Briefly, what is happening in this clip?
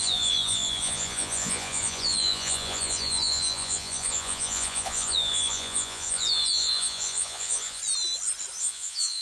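Outdoor nature ambience.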